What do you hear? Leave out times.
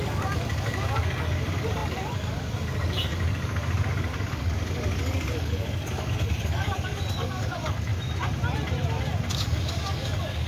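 Street crowd of many people talking over one another, over a steady low rumble of motorbike and scooter engines.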